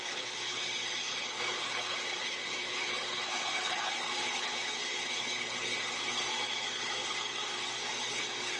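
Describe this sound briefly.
Bandsaw and its dust-collection vacuum running steadily while the blade cuts a Western Red Cedar paddle blank: a constant motor hum and rushing air noise at an even level throughout.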